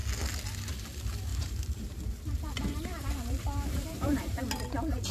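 A pastry brush scraping and dabbing sauce over a crisp rice-cracker crust in a metal pot, a scratchy brushing with a few sharp ticks.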